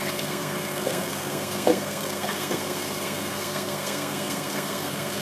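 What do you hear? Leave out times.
Steady electrical hum of aquarium air pumps over running, dripping water from the linked tank system.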